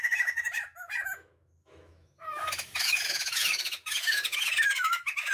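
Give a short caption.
A male and female laughingthrush (poksay jambul) calling loudly together in a noisy chattering chorus of rapid, quick falling notes.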